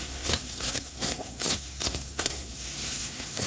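Hand sickle slicing through tall grass stems in a series of quick, crisp cuts, about two a second.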